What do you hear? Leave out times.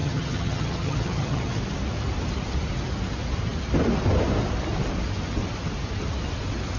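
Steady rain falling and splashing on wet ground.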